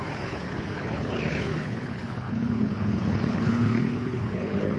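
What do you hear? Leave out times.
Engine noise of passing road vehicles, swelling and fading several times.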